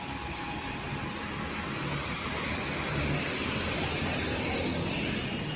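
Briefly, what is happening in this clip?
Road traffic passing on a wide city road, cars and a motor scooter going by: a steady wash of engine and tyre noise.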